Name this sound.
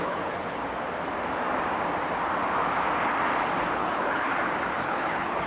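ambient noise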